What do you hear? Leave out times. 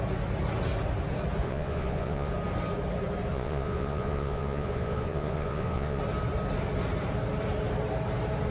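Cabin noise of a Scania K230UB single-deck city bus under way: the diesel engine drones steadily under a wash of tyre noise on a wet road.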